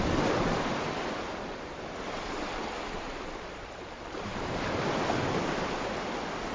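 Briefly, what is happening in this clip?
Sea surf.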